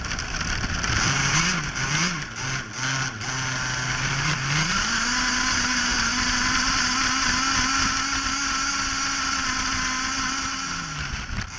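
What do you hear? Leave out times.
Onboard sound of an RC car's motor.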